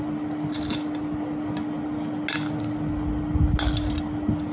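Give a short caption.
A metal spoon clinking sharply against a bowl of pomegranate seeds a handful of times, over a steady low hum.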